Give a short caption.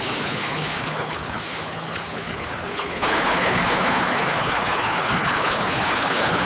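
Street traffic noise with the steady low hum of vehicle engines, and short high hisses of an aerosol spray-paint can.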